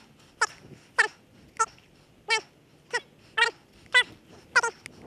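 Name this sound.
animal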